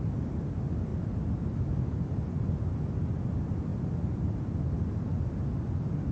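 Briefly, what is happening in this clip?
Steady pink noise: a constant, unchanging hiss, heavier in the low end than in the highs, with no rises, breaks or other events.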